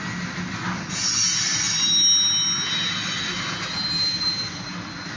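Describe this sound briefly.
Freight train of covered grain hopper cars rolling past, a steady rumble of wheels on rail.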